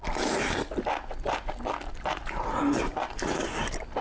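Slurping a mouthful of spicy enoki mushrooms, a long wet slurp in the first second, then steady wet chewing at about four chews a second.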